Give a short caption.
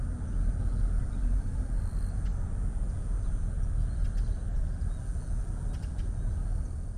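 Steady outdoor noise.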